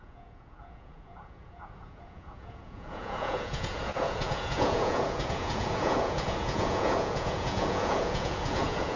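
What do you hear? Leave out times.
A Japanese level-crossing alarm rings steadily.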